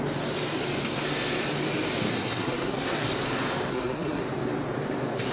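Pad printing machine running: a steady mechanical hum with a hiss that comes and goes twice.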